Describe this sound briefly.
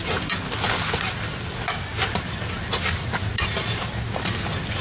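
Long-handled trail-building hand tools scraping and chopping into dry dirt and brush, giving irregular scrapes and sharp clicks of metal blades on soil and small stones.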